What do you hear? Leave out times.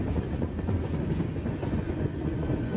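Freight cars (gondolas, tank cars and a covered hopper) rolling past at close range.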